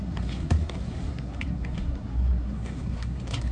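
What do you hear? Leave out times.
A snap-off utility-knife blade cutting and scraping a brittle bar of soap, with irregular crisp crackles and clicks as chips snap off and drop onto the table, over a low steady hum.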